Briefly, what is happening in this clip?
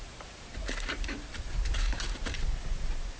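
Small vape-kit parts and packaging being handled on a tabletop: scattered light clicks and taps.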